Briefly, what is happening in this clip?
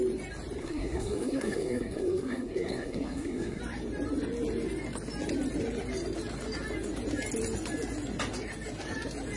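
A flock of domestic pigeons cooing, many low coos overlapping without a break.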